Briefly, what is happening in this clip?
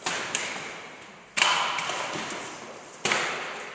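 Armoured fighters sparring: weapons striking steel armour and shields in about a dozen sharp clanging hits at uneven intervals, each ringing out in the long echo of a stone church.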